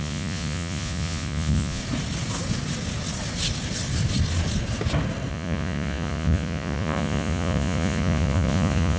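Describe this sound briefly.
Narrow-gauge Franco-Belge 0-4-0 tank steam locomotive of 1945 approaching and passing close by, getting louder.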